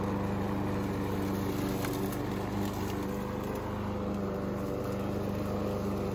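Gas walk-behind push lawn mower running steadily at full throttle while mowing dry grass and dirt.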